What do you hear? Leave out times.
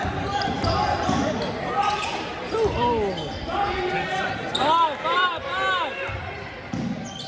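Basketball game in an echoing gym: the ball dribbling and sneakers squeaking on the hardwood court under crowd chatter.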